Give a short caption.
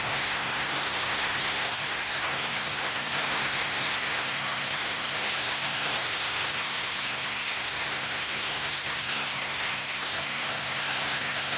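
Heavy rain falling steadily onto standing floodwater and wet ground, an even, unbroken hiss.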